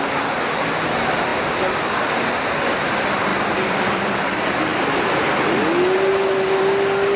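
Whitewater rapids rushing steadily through a rock-lined artificial river channel, a loud, even wash of churning water. About five and a half seconds in, a single held note swoops up and holds for under two seconds above the water.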